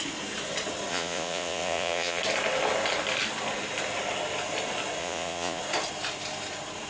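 Hattons SE&CR P class OO gauge model locomotive running slowly along the track: a steady low whir from its small motor and gears, with scattered light clicks from the wheels on the rails.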